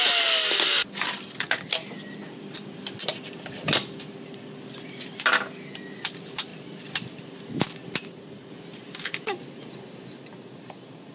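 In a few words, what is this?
miter saw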